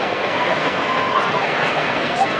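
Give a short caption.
Steady outdoor background noise with faint distant voices.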